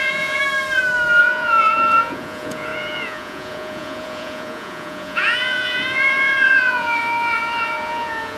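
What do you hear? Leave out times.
Domestic cat yowling at another cat in a face-off, a warning yowl.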